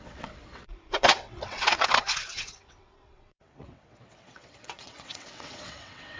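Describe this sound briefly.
A car tyre rolling over and crushing small objects.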